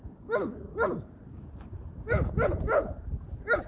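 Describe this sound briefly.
A dog barking in short yelps that fall in pitch, about ten of them in quick pairs and threes, over a low rumble.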